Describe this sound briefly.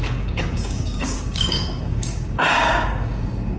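A man blowing out two sharp breaths, his mouth burning from extremely spicy noodles.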